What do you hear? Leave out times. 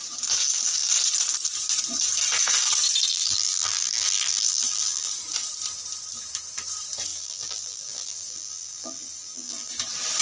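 Aloo paratha sizzling as it fries in oil on an iron tawa, pressed with a flat spatula.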